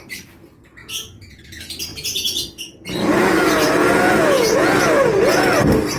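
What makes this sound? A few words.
power drill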